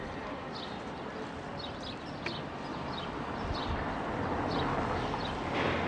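City ambience: a steady wash of distant traffic noise that swells about four and a half seconds in, with light, irregular high ticks throughout.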